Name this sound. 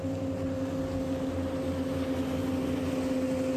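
boat engine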